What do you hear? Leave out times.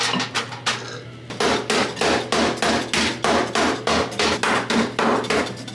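Mallet pounding rock candy in a plastic zip bag on a metal baking tray, crushing it toward a powder.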